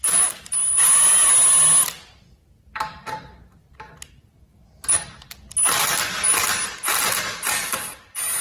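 Milwaukee cordless driver backing screws out of a whisker pole's cleat, the motor running in bursts with a high whine. One run lasts about two seconds near the start, then a string of shorter, rattling runs follows from about five seconds in.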